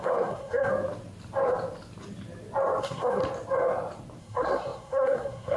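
A dog barking repeatedly: about a dozen short barks in loose groups of two or three.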